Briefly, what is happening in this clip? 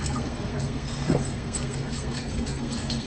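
A dog moving about close by and the rustle of a heavy wool coat being pulled on.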